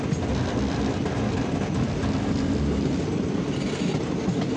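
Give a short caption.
Passenger train running on the track, heard from on board: a steady rumble of wheels on rails, with occasional clicks.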